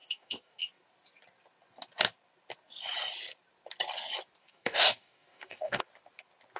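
Utility knife slitting and scraping the plastic shrink-wrap on a cardboard trading-card box: a few short scratchy strokes among light clicks and knocks from handling the box.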